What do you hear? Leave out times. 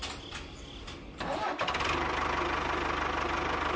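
Tractor engine running steadily.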